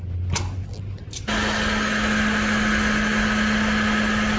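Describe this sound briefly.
Scattered clicks of wires and tools being handled.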